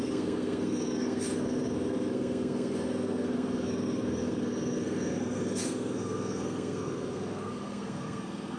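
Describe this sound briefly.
EMU local train running with a steady electric hum and rumble as it slows along a station platform, with a couple of sharp clicks.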